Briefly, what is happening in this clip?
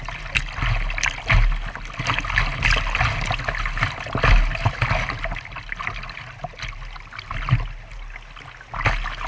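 Rushing whitewater around a kayak's bow, with frequent sharp splashes of water slapping the hull and paddle strokes.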